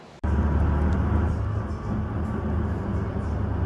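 Steady low rumble of a moving bus, its engine and road noise heard from inside the cabin, cutting in abruptly about half a second in after a faint outdoor hiss.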